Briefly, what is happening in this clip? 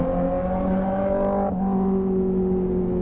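Yamaha MT-15's single-cylinder engine at road speed with wind rush.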